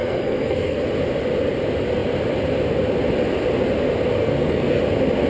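Steady low rush of airflow around a glider's canopy in flight, with no engine tone in it.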